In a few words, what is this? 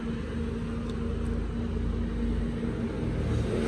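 motor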